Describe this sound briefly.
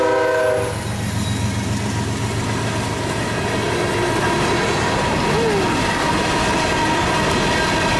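Norfolk Southern freight locomotives passing close by.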